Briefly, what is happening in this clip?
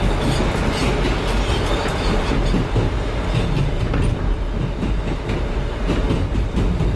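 Inside an R160B Siemens subway car running along the track: a steady low rumble of wheels on rail with irregular clicks from rail joints, and a faint thin squeal from the wheels at times.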